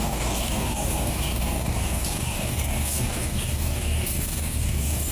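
A steady low engine drone, with a few faint light clicks over it.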